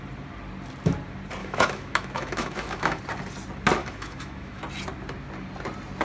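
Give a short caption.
Irregular clicks, clinks and knocks of a Suzuki Bandit 1200S bank of four carburetors and its small metal parts being handled in an aluminium foil pan during disassembly.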